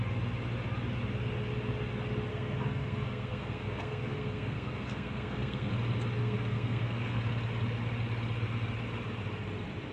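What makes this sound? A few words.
tractor engine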